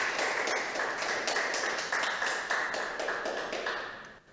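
Audience applause: many people clapping densely, dying away shortly before the end.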